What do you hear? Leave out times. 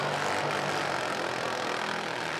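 Modified rice tractor drag racers running flat out through a flooded paddy: a steady engine drone with a hiss of water spray from the paddle wheels.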